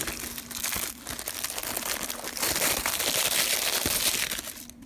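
Thin plastic shrink wrap crinkling as it is pulled off a disc case and crumpled, with a couple of sharp crackles; it stops about a second before the end.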